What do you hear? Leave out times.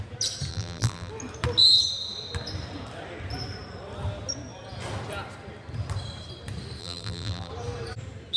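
Basketball game on a hardwood gym floor: the ball bouncing, sneakers squeaking in short high bursts, and players' indistinct voices, all echoing in the hall.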